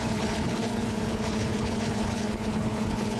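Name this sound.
drone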